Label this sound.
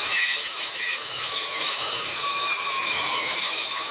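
mitre saw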